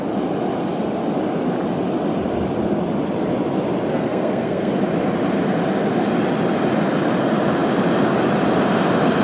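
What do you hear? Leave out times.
Sulphur fumarole venting steam and volcanic gas.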